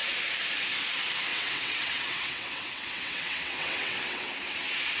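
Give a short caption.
Steady rushing hiss that swells slightly now and then.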